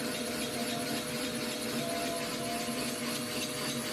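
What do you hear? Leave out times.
Motorized boring bar reboring a motorcycle's aluminium crankcase cylinder opening: the motor runs with a steady hum while the cutter shaves metal with a continuous hiss.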